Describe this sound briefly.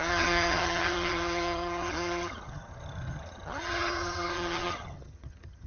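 Handheld leaf blower run in two bursts.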